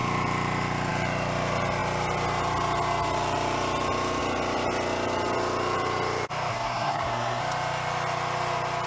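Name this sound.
diesel railcar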